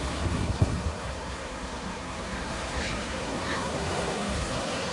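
Ocean surf breaking and washing up a sandy beach, with wind gusting on the microphone, heaviest in the first second.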